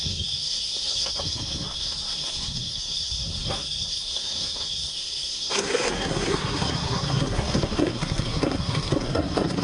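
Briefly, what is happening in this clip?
Crickets chirping steadily, with a few clicks of handling at the generator's controls.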